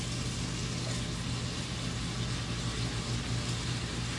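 Steady low hiss of food cooking on a gas stove, with a steady low hum underneath and no distinct knocks or clatter.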